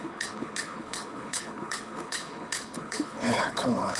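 Steady mechanical ticking, short sharp clicks at about five a second, running evenly throughout.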